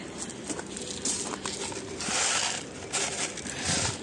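Blue bait granules shaken out of a small packet in a few short bursts, pattering onto the soil and plastic mulch fabric. The longest shake comes about halfway through.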